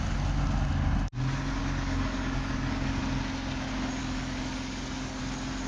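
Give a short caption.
Diesel engine of a rail ballast regulator running steadily while its plow drags and shoves crushed-stone ballast along the track, a constant gritty hiss and rattle of stones over the engine drone.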